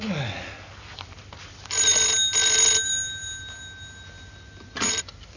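A corded landline telephone ringing: a double ring about one and a half seconds in, then a third ring that cuts off almost at once as the handset is lifted. A short low falling sound comes just before the first ring.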